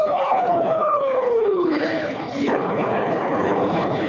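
A single voice giving a long, drawn-out yell that slides steadily down in pitch for about two seconds, followed by general crowd noise in the hall.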